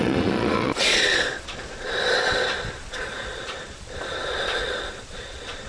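A sudden sharp hit about half a second in, then a person breathing with a faint hiss, short breaths coming roughly once a second.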